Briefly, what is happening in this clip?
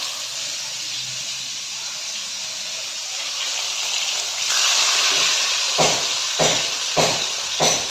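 Whole marinated tilapia slid into hot oil in a kadai, the oil sizzling loudly at once and slowly settling.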